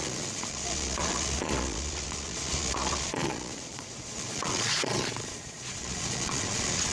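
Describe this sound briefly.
Tennis ball hit with a racket against a practice wall.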